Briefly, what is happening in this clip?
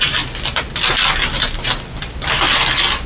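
Small plastic bags of diamond-painting drills rustling and crinkling as they are handled and sorted through, in irregular short bursts.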